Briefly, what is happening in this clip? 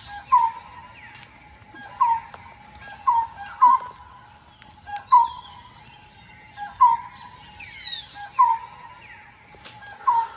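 Animal calls.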